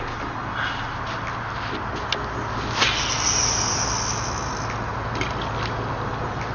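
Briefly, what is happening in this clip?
Baitcasting reel cast.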